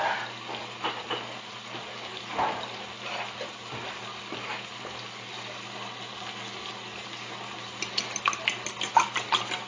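Eggs and milk being beaten in a bowl: a quick, even clicking of a utensil against the bowl that starts about seven and a half seconds in. Before that come a clatter at the start and a few scattered knocks and clinks of dishes.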